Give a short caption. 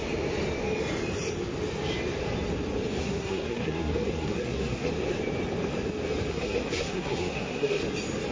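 Autorack freight cars rolling past on steel rails: a steady, loud rumble of wheels on track with a faint high wheel squeal and occasional sharp clicks.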